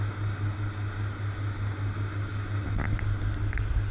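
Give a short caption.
Boat's twin outboard motors running under way, with the rush of the foaming wake.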